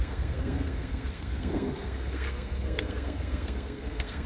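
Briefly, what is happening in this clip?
Chicken tocino sizzling in a frying pan, with metal tongs clicking and scraping against the pan as the pieces are stirred.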